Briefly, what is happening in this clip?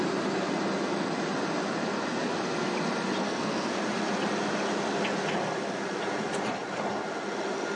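Caterpillar 120K motor grader at work: its diesel engine running steadily under load while the blade scrapes and grinds across the dirt roadbed, a continuous loud mechanical rumble with a faint steady drone in it.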